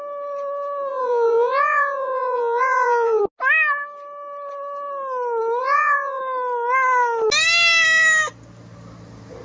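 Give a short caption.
A cat meowing over and over.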